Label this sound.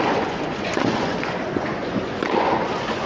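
tennis ball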